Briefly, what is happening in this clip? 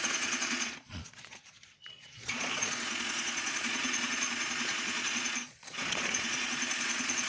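The small electric motor of a toy ATM piggy bank, whirring as its roller draws a banknote into the note slot.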